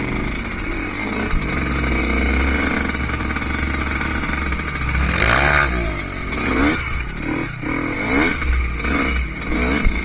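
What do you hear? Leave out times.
Yamaha YZ125 two-stroke single-cylinder dirt bike engine revving up and down repeatedly while being ridden over a rough dirt track. Frequent knocks and rattles are heard over the bumps.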